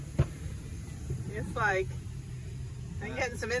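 Brief snatches of people talking over a steady low rumble, with one sharp knock about half a second in.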